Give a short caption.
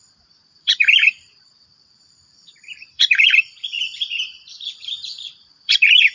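A bird calling.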